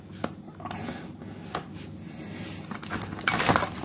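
Metal saw chain clinking and rattling on a Titan pole chainsaw's bar as it is handled, with a few separate clicks and then a louder cluster of metallic rattles near the end as a metal screwdriver is taken up against the bar. The chain is too loose, with too much play on the bar.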